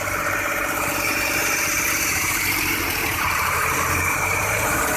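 Diesel tractor engines running steadily while pulling a mud-stuck tractor free on a tow rope, growing louder about three and a half seconds in.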